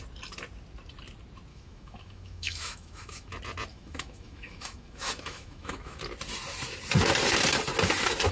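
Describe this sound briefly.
A person chewing and eating food close to the microphone.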